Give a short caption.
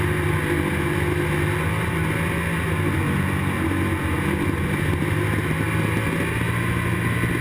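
IMCA Stock Car's V8 racing engine at race throttle, heard from inside the cockpit.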